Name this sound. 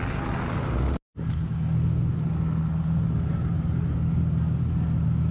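engine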